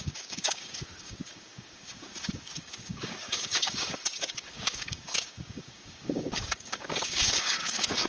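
Dry split kindling sticks clacking and knocking against each other as they are stacked onto a fire lay, a string of sharp irregular clicks with some rustling scrape of wood in between.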